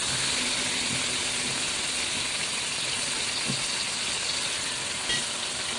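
Egg bhurji sizzling steadily in a metal kadai while it is stirred, with one short clink about four and a half seconds in.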